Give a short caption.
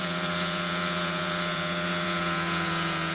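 Small petrol engine of a portable fire pump running at high revs.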